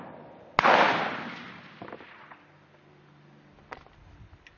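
.40-calibre pistol fired once about a second in, the report ringing out and fading over about a second and a half, with the tail of a previous shot dying away at the start. A few light clicks follow as the pistol is set down.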